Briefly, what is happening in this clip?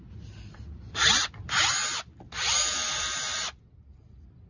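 Ryobi ONE+ HP 18V SDS rotary hammer drill running free with no bit fitted, triggered in seven short bursts.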